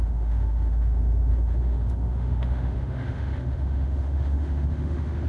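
Low steady rumble heard inside a parked car's cabin, swelling slightly and easing off again.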